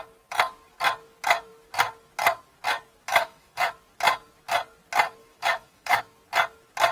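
Steady clock-like ticking, about two ticks a second, evenly spaced, with a faint hum between the ticks.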